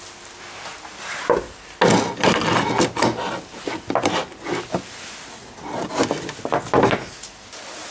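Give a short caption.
Wooden tripod leg parts and their metal clamp fittings and plastic knobs being handled and fitted together on a wooden workbench.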